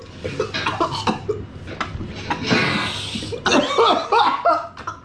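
Young men coughing and spluttering as they spit mouthfuls of water into a metal bowl, with a hissing splutter about three seconds in, followed by loud laughter from the group.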